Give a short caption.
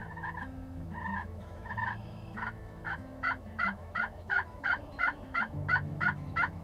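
Hen turkey yelps on a turkey call, made to let nearby turkeys know a hen is there. A few scattered yelps come first.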